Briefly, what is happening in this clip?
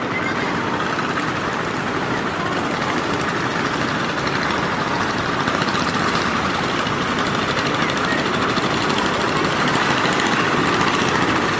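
Steady rushing noise of rough surf breaking along the shore.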